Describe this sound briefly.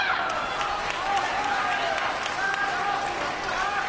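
Badminton rally on an indoor court: sharp cracks of rackets striking the shuttlecock and thuds of footfalls.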